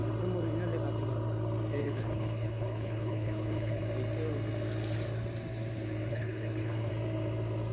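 JCB backhoe loader's diesel engine running steadily at a constant speed, a low even hum, with faint voices in the background.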